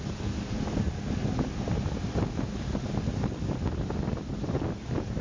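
Wind buffeting the microphone aboard a pontoon boat under way, over the rush of water past the hull.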